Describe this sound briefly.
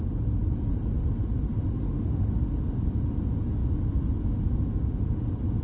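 Steady cabin noise inside a Boeing 737 MAX 8 in flight: the low rumble of airflow and the CFM LEAP-1B engines, with faint steady tones on top.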